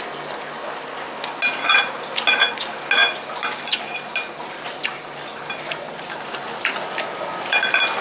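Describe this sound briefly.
Metal spoon clinking and scraping against a ceramic bowl while scooping up fried rice.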